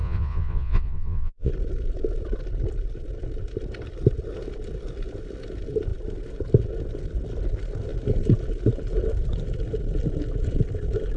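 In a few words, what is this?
underwater ambience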